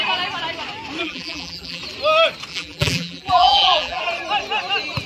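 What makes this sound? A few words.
volleyball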